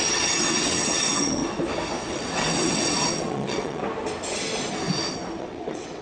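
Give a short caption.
Kintetsu electric train passing close by, its wheels squealing in high-pitched tones over the rumble of the cars.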